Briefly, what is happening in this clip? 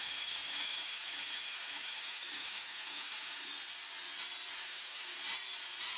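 Angle grinder with an abrasive disc grinding a piece of tree wood: a steady high-pitched whine over rough rasping.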